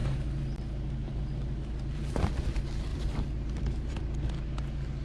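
Vehicle engine idling steadily with a low hum. A single sharp knock sounds about halfway through.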